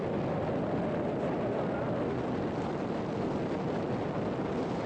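Freefall wind rushing over the camera microphone during a tandem skydive, a steady loud rush with no letup.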